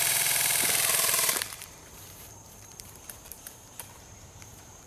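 Airsoft electric gun firing one full-auto burst of about a second and a half: a loud, even mechanical buzz that cuts off abruptly. Faint small clicks follow.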